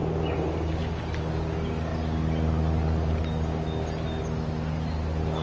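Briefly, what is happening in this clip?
A steady low hum, with short bird chirps scattered over it.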